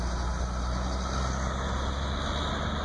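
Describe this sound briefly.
A vehicle's engine idling with a steady low hum.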